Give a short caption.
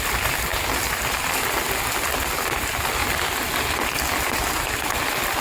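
Light rain falling, an even faint hiss with a few single drops ticking now and then.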